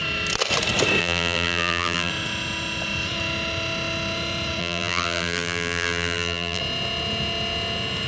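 Scale RC hydraulic excavator (Volvo EC460B model) working: a steady whine from its hydraulic pump, swooping in pitch three times as the boom and bucket move, with a brief rattle of clicks about half a second in.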